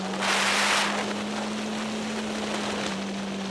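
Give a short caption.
Onboard sound of a sport motorcycle's engine at track speed under loud wind rush on the microphone.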